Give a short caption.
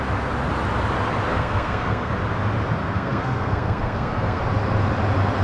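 City street traffic with trams passing: vehicles rolling by.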